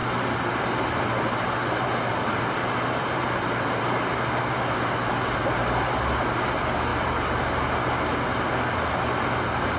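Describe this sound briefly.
Steady rushing hiss of aquarium water circulation and pumps, with a low steady hum underneath.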